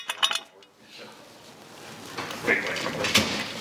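Metal hardware clinking and scraping as a stainless-steel door-hinge step, its spacers and washers are handled and fitted onto the door hinge, with a couple of sharp clicks near the end.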